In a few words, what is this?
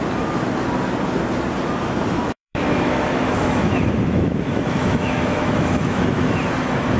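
wind noise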